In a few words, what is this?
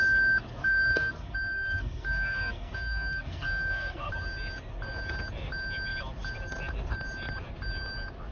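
reversing beep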